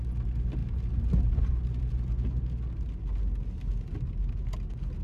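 Road noise inside a car's cabin while driving on a rain-wet road: a steady low rumble with the hiss of wet tyres and a few faint ticks.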